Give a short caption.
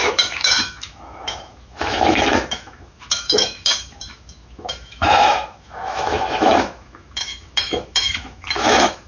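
Metal chopsticks clinking and scraping against a stainless steel bowl, with irregular clatters and knocks of the bowl being handled.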